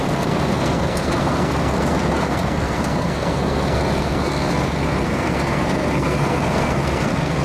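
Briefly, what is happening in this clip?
1981 Massey Ferguson 850 combine harvester running steadily, its engine and moving machinery giving a constant low hum.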